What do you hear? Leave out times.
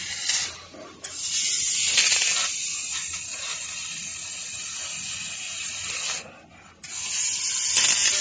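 CNC laser cutting machine cutting steel plate: a steady high hiss of assist gas from the cutting head.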